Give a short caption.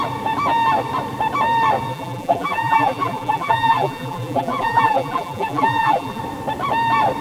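A pair of common cranes giving their unison call.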